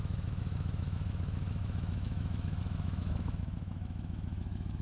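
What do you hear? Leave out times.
Engine of a Mercury Mountaineer (a Ford Explorer twin) running steadily at low speed as the truck rolls slowly past, a low, even pulsing exhaust note.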